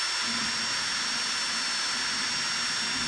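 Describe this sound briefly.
Cordless drill spinning a wine degasser whip in a still pot of fermented mash, stirring out the dissolved carbon dioxide before distillation.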